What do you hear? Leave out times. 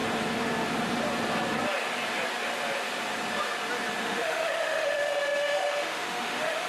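Steady street noise with a constant machine hum carrying two steady tones.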